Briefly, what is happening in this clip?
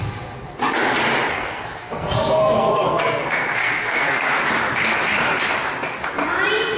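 A squash rally.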